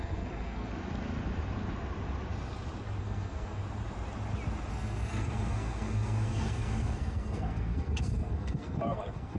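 Mercedes-Benz coach's engine running with a steady low drone as the coach pulls up and stops, swelling slightly after the middle. A short sharp noise comes near the end, followed by voices.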